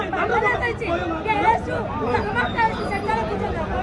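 Speech only: several people talking over one another.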